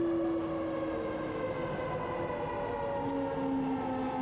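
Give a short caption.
Kawasaki-CRRC Sifang C151C metro train's IGBT-VVVF traction inverter and motors whining in several tones that glide steadily down in pitch over wheel and running noise inside the carriage, as the train slows for the station.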